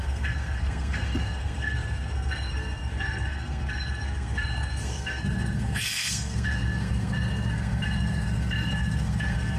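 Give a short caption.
Double-stack intermodal train rolling past close by: a loud steady rush of wheels on rail. It cuts off suddenly to a steady low rumble from Norfolk Southern diesel locomotives idling or creeping.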